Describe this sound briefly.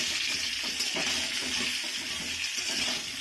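Potato halves sizzling steadily as they fry in hot oil in a metal kadai, with a metal spatula scraping and clicking against the pan as they are stirred.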